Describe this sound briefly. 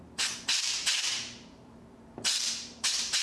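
Canned compressed air blasting dust out of a laptop cooling fan: short, sharp hissing bursts that cut in suddenly, about ten in three bunches of three or four.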